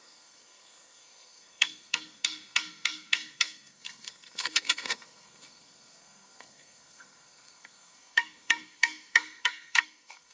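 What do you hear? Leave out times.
Wooden mallet tapping a steel chisel to cut a slot into a green bamboo pole.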